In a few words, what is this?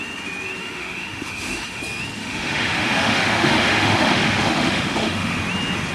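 level crossing alarm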